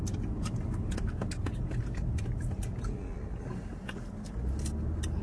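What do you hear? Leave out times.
Steady low road and engine rumble inside a moving car's cabin, with many scattered light clicks and taps over it.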